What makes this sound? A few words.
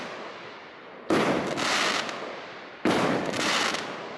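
fireworks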